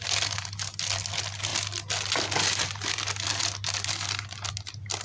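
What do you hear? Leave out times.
Clear plastic bag holding a car stereo's wiring harness, plugs and manual, handled and crinkled in the hands: continuous irregular crinkling and crackling made of many small crackles.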